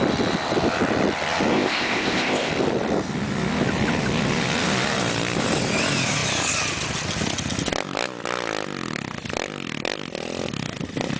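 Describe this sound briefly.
Dirt bike engines revving hard on a steep hill climb.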